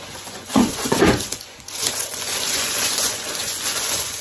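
Two dull thumps from a cardboard packing box about a second in, the second louder, then a steady rustle and crinkle of plastic wrapping being handled inside the carton.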